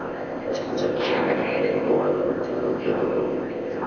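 A woman speaking, lecturing into a microphone.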